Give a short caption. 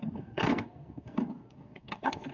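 Irregular light plastic clicks, taps and knocks, a few of them louder, as the plastic scanner unit of an Epson L3110 printer is handled and fitted back onto the printer body.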